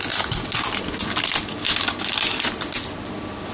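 Crinkling and crackling of a foil wipe sachet being opened and the wipe pulled out. The crackle is dense and irregular and stops about three seconds in.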